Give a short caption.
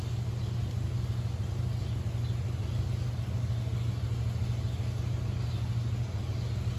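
A steady low rumble.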